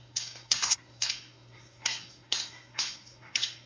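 Typing on a computer keyboard: single keystrokes at an uneven pace, about two a second, with a short pause a little past the first second.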